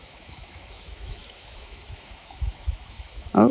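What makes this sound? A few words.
outdoor ambience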